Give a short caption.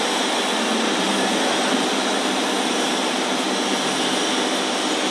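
Steady rushing air noise with a faint hum from the vacuum suction blower of a CNC fabric-cutting table, which holds the cloth down on the felt bed.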